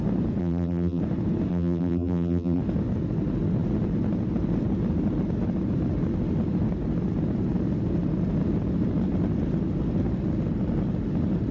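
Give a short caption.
Cabin noise inside a Boeing 737-800 taxiing on the ground: a steady low rumble from its CFM56 engines and the airframe rolling on the taxiway.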